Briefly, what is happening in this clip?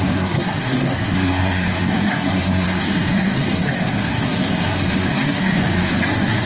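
Rice combine harvester running steadily while it harvests, a constant low engine drone with the hum of its threshing machinery.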